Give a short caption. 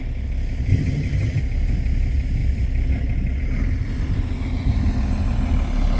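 Diesel engine of a Unimog off-road tour bus running at a steady low rumble, gradually getting louder.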